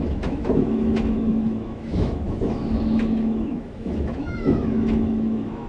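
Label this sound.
amusement ride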